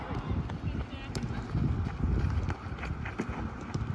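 Children's and coaches' voices calling out across an open football pitch, with a few sharp knocks of footballs being kicked and bounced.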